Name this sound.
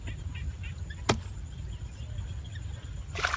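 water splash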